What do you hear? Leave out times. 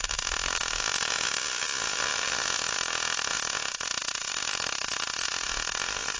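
Angle grinder running on metal without a break: a steady high whine over a grinding hiss.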